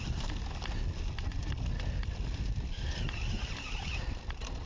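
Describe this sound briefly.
Cyclocross bike ridden fast over rough, muddy ground: continuous rattling and knocking from the bike and tyres, under heavy low wind buffeting on the handlebar-mounted microphone.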